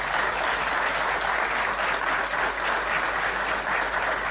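Seated audience applauding steadily: many hands clapping together.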